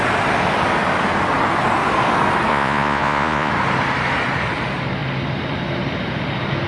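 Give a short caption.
Jet airliner engines: an Airbus A350 climbing away at take-off thrust.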